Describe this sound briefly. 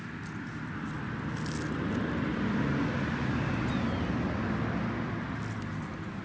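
Five-week-old puppies whimpering.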